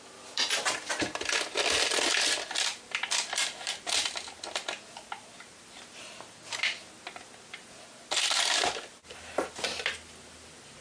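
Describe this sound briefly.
Rapid, irregular clicking and scratching in bursts with short pauses: a plastic GoPro adhesive mount and fingers being handled and pressed against the hard shell of a motorcycle helmet.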